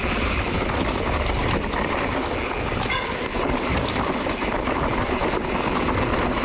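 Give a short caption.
Steady rumbling ride noise from a mountain bike in motion, with wind buffeting the microphone and a few brief rattles and clicks.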